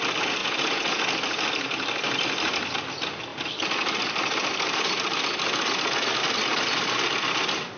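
Household sewing machine stitching a seam at speed: a fast, even clatter of needle strokes. It eases off briefly about three and a half seconds in, then picks up again and stops near the end.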